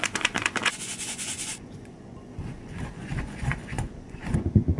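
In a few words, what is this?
whisk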